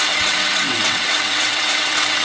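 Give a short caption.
Robot 2001 toy robot's motor and gears running continuously during a test run: a steady whirring with a low hum underneath.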